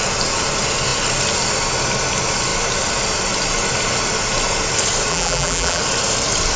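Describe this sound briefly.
Bathroom faucet running steadily, water splashing over a tumbler and into the sink as the cup is rinsed.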